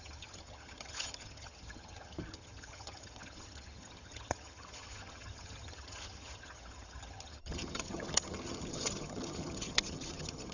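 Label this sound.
campfire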